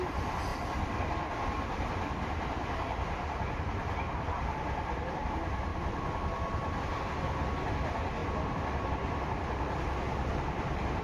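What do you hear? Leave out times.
Seibu 6000 series electric train with Hitachi GTO inverter drive running at speed: a steady rumble of wheels and running gear heard inside the car above the line breaker, with faint steady whining tones and a slow rise in loudness.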